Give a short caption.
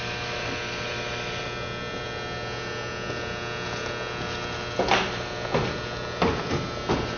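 Steady electrical hum made of many steady tones.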